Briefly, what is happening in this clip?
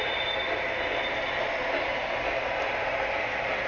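Lionel O scale model train running on three-rail track, a steady rolling clatter of wheels and cars.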